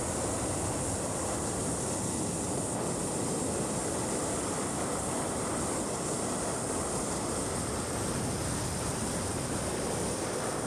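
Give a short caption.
Wind rushing over the microphone and water rushing along the hull of a moving pontoon boat, as a steady loud noise with a high hiss on top.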